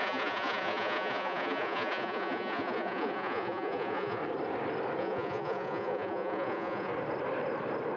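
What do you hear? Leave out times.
Red Arrows' BAE Hawk T1 jets flying past in formation: a loud, steady jet roar from their Adour turbofan engines.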